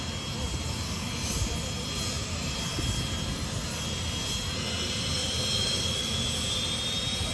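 Jet engine noise at an airfield: a steady rumble with a thin high whine that slowly rises in pitch over the last few seconds.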